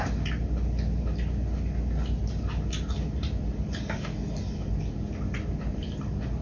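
Mealtime eating sounds: scattered small clicks of chopsticks against stainless steel bowls and chewing of ramen noodles and kimchi, with a short slurp just after the start. A steady low hum runs underneath.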